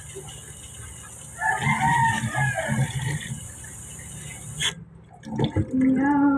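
A rooster crows in the background over a steady high hiss, and the hiss cuts off sharply about four and a half seconds in.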